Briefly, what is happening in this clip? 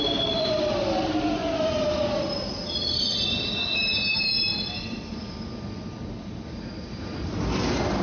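London Underground Jubilee line 1996 Stock train braking into the platform.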